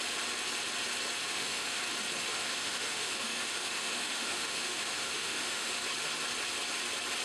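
Small metal lathe running steadily, turning an aluminium bar between centres; the sound cuts off abruptly near the end.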